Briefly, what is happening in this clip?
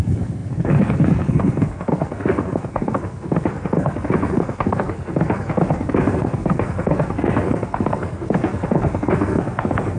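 Horse galloping: a fast, continuous clatter of hoofbeats.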